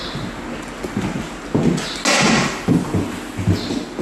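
Footsteps on a bare polished timber floor: a run of hard heel strikes about half a second apart, the loudest a little past two seconds in.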